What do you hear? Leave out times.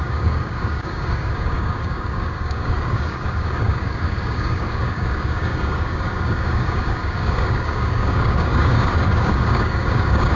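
Yamaha motorcycle engine running while riding at steady road speed, with heavy low rumble from wind and road on the action camera's microphone.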